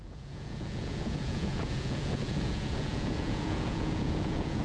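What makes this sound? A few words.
motorboat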